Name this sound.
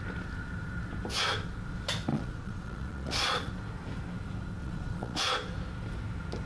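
breathing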